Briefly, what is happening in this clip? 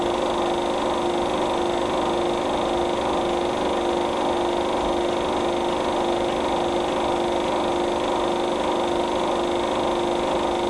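Steady mechanical hum with several fixed tones over an even hiss, unchanging in level and pitch.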